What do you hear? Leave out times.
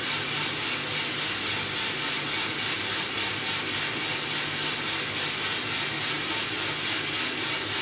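BC-8 propane-fired commercial drum coffee roaster running: gas burners lit, blower and rotating drum with beans tumbling, a loud, steady rush.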